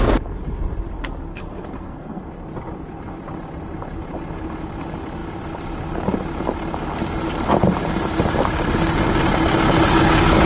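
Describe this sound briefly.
Land Rover Discovery 4 driving over a frozen track, its tyres crunching and breaking through ice as it moves.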